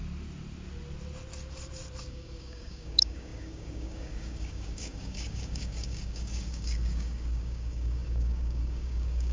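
Knife scraping and cutting a tilapia on a wooden chopping block: scattered short scrapes and one sharp click about three seconds in. Under it runs a steady low rumble that grows louder in the second half.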